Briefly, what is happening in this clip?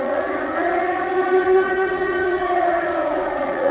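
Air-raid siren wailing.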